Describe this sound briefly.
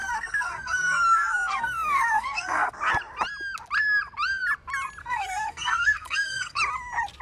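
A litter of very young puppies whimpering and squealing: many short, high-pitched cries overlapping almost without a break.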